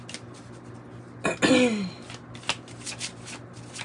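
A tarot deck being shuffled by hand: a run of quick, soft card flicks and slaps. About one and a half seconds in, a short vocal sound falling in pitch is the loudest moment.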